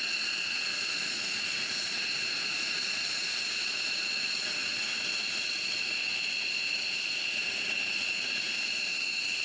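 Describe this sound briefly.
F-15J Eagle's Pratt & Whitney F100 turbofan jet engines running steadily, a loud rush of jet noise with several high whining tones held at constant pitch.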